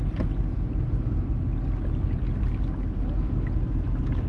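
Old Town BigWater PDL pedal-drive kayak under way: a steady low rumble of water along the hull, with scattered small splashes and ticks.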